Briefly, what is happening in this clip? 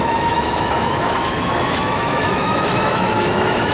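Electric SL X60 commuter train pulling away from the platform: its traction motors give a rising whine as it accelerates.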